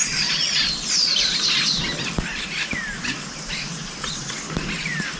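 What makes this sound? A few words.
bird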